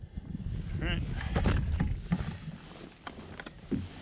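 Wind rumbling on the microphone, with a few sharp knocks and clatters of gear being handled on a plastic kayak.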